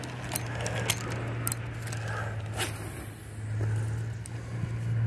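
A motor running with a steady low hum that swells and eases in loudness, with scattered clicks and handling noises over it.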